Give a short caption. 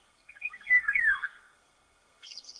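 Eurasian golden oriole singing: short fluty whistled phrases with quiet gaps between them.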